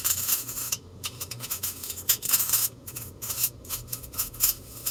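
Silver chain and metal tweezers clinking and scraping against a small stainless steel pot as the chain is swished through hot sulfur blackening solution, with irregular clinks throughout. A steady low hum runs underneath.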